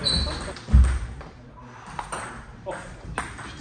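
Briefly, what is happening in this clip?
Table tennis rallies: the plastic ball clicking back and forth off the paddles and the table in quick runs of strokes, with short pauses between points.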